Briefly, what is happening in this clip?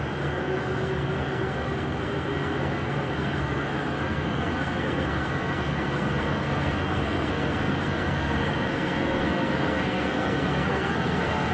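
XGMA forklift's engine running steadily as the forklift drives, growing a little louder as it comes close.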